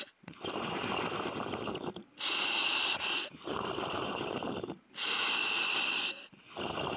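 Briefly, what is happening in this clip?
A diver breathing through a demand regulator, heard over the diving communications line.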